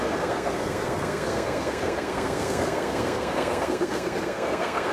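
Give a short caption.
Freight train of covered hopper cars rolling past at speed: steady, loud wheel-on-rail noise with a faint high squeal that comes and goes.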